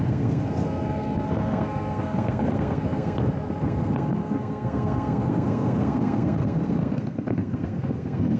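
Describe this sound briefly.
Fireworks finale.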